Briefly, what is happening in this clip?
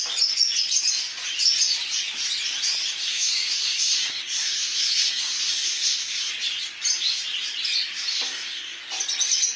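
A flock of budgerigars chattering and chirping together in a dense, continuous din of many small high calls.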